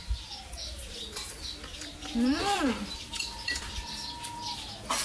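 Spoon and bowl clinking a few times during tasting. A short rising-and-falling pitched call comes about two seconds in, and long whistle-like tones slide downward in the background.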